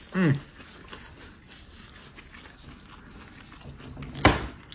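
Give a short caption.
A person chewing a crispy fried fish taco.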